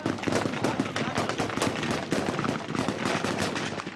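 Machine gun firing long, rapid bursts of automatic fire at close range, the shots following one another in quick succession.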